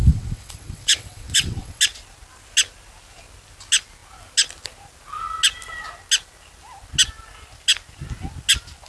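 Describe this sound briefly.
Black-tailed prairie dog barking.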